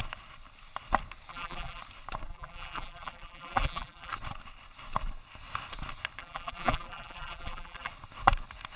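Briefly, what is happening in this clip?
Skis sliding and scraping over groomed piste snow during a downhill run, heard through a chest-mounted action camera.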